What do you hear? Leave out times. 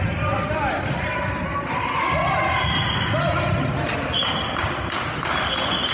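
Volleyball rally in a large gymnasium: players' shouted calls with sharp slaps of the ball being struck and hitting the hardwood floor, echoing in the hall.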